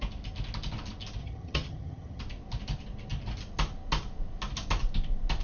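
Typing on a computer keyboard: light, irregular key clicks.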